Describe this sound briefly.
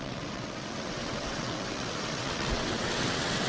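Ocean surf.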